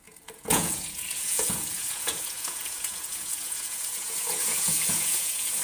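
Raw chicken pieces dropped into hot cooking oil in a pot: a sudden loud sizzle starts just under half a second in and keeps up steadily as the meat fries, with a few light knocks as the pieces are stirred.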